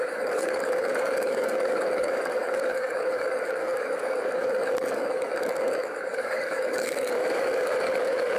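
Steady riding noise of a mountain bike rolling on tarmac, heard through a bike-mounted action camera: an even rushing drone with a constant mid-pitched hum.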